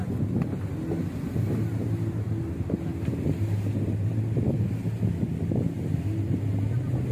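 A passenger boat's engine running steadily under way at sea, a low even hum, with wind on the microphone.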